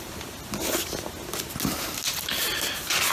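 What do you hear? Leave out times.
Paperback book being handled, its cover and pages rustling faintly with a few small clicks as it is turned over and opened.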